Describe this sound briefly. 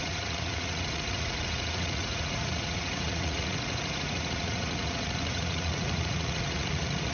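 BMW X3 F25 engine idling steadily, heard up close in the engine bay, with a steady whine above the low running.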